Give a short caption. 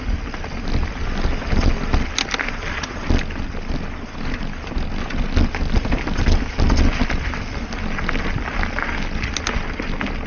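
Mountain bike riding over forest singletrack, heard from a camera mounted on the rider or bike: tyres rolling on dirt and dry leaves, with frequent short knocks and rattles over bumps and a low rumble of wind on the microphone.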